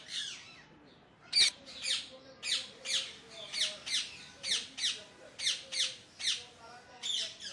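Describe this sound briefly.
Parakeets screeching.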